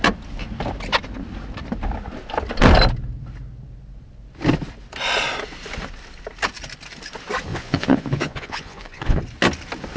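A car door slamming shut with a heavy thunk about two seconds in, heard from inside the cabin, among smaller clicks and rustles of people moving in their seats.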